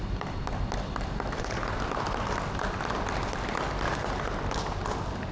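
Audience clapping in a steady rhythm, about four claps a second. It thickens as more hands join in the middle and dies away about five seconds in.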